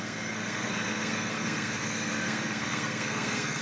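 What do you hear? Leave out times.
Diesel engine of a large wheeled Wirtgen WR soil stabilizer running steadily under load as it churns through a dirt roadbed with its mixing rotor.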